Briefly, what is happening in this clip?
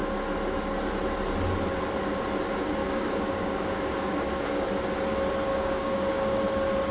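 Window air conditioner's control panel beeping at button presses.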